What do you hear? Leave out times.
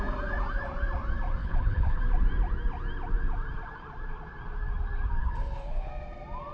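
Fire engine siren in a rapid yelp, its pitch sinking and fading as it passes.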